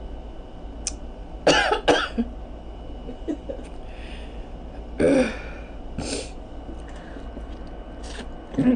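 A woman coughing in short fits: two sharp coughs close together about one and a half seconds in, more around the middle and near the end. She is choking on sauce that she breathed in while sucking the juice from a piece of seafood-boil corn on the cob.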